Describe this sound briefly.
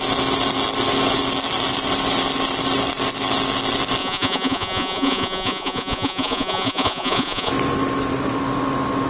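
Flux-cored wire welding arc running a fill pass on steel pipe at about 26 volts: a steady hiss with fine crackle.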